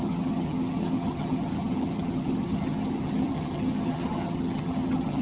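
Steady cabin noise inside a Boeing 777-300ER taxiing at low speed: a low rumble and hum from its GE90 engines at idle, with a constant whine.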